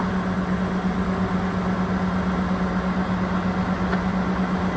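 Fire truck's diesel engine running steadily: a constant low drone with an even hiss over it.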